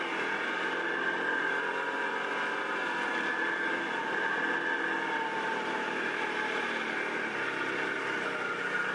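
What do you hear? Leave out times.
ATV engine running under way, its pitch rising and falling with the throttle.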